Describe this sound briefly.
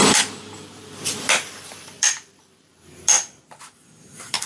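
Hammer tapping a metal chisel set into the opening of a husked coconut, chipping out the white flesh.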